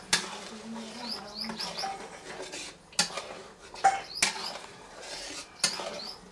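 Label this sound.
spatula and pan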